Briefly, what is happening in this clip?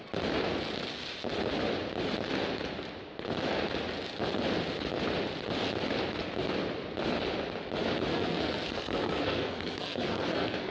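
Fireworks going off in a dense, continuous barrage of rapid bangs and crackling, with rockets bursting overhead.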